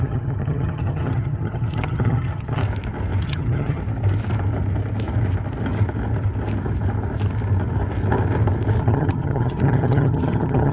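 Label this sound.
wheelie bin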